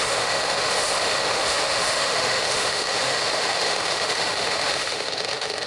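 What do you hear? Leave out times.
Film projector running.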